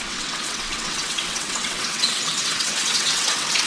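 Breaded fish frying in hot grease in a skillet: a steady sizzle with small crackles throughout.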